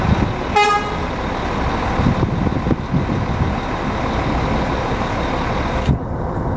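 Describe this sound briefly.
Diesel engine of a Scania K400IB double-decker coach running as it turns slowly through an intersection, mixed with street traffic.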